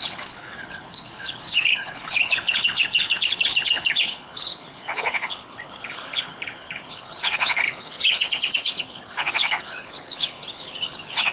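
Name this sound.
birds and frogs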